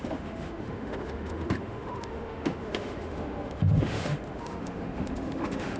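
A plastic MaxxAir roof vent fan housing being handled and pressed onto its base on a van roof: a few light clicks and knocks, with one solid thump about three and a half seconds in. Steady background hum from outside.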